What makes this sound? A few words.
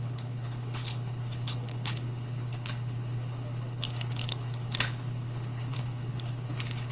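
metal parts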